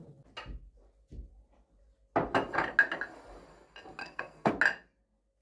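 Kitchenware being handled and set down: a few single knocks, then two quick runs of clattering and clinking knocks, loudest about halfway through and again near the end, before it cuts off.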